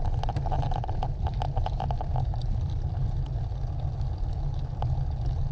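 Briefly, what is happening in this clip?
Heavy, steady wind rumble on a moving camera's microphone, with a constant rattle and clicking of a mountain bike rolling over a rough trail.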